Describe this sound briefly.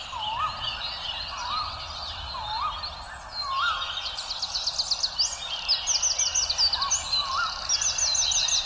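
Mixed chorus of birds singing and calling.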